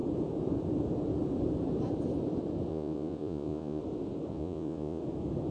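Steady rushing noise of breaking sea surf and wind at the shore.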